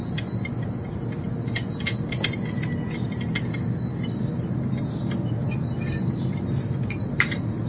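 Crickets chirring steadily over a low steady rumble. A few faint, light metal clicks come through as a cylinder-head nut on a Yamaha RX two-stroke is worked off by hand.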